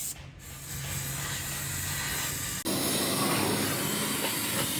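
Gas cutting torch hissing steadily on sheet steel, louder from about three seconds in.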